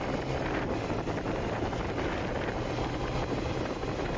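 Motorcycle engine running steadily at riding speed, with wind rushing over the microphone and tyres rumbling over brick paving.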